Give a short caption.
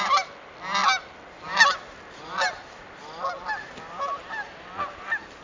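Geese honking.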